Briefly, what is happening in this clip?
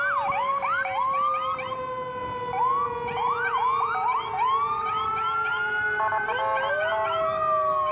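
Sirens of several passing fire engines sounding at once: slow rising-and-falling wails and quick repeated yelping sweeps overlap, over long siren tones that sink slowly in pitch.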